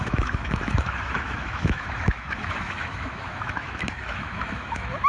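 Water rushing and splashing steadily, with a few sharp low knocks. A high, arching shout comes right at the end.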